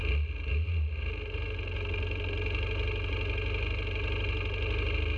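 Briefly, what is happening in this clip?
YCF 125cc four-stroke pit bike engine idling close to the onboard microphone, with small bikes idling around it. Several brief throttle blips rise and fall in pitch.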